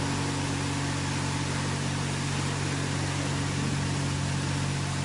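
High-pressure water jets of a touchless car wash's floor spray hissing steadily against a car's underbody, wheels and sides, over a steady low machine hum.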